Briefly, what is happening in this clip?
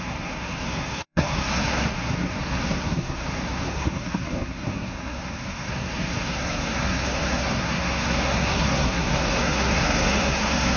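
Foundation-setting rail train's drilling rig and power unit running under load.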